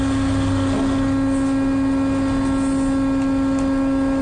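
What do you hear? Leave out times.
Diesel trucks driving aboard a ferry over its loading ramp.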